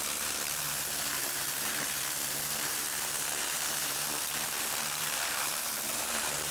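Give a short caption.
Pressure washer running, its wand's high-pressure water jet blasting into garden soil to tear out weeds.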